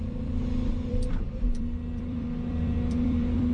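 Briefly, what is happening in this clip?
Volvo EC220 excavator's diesel engine running steadily, heard from inside the cab while the boom and bucket work.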